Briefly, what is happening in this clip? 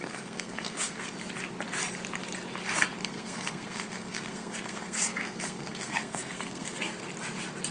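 Brittany puppies lapping, smacking and chewing wet, blended puppy food from a steel feeding pan: faint, with many small scattered clicks over a low steady hum.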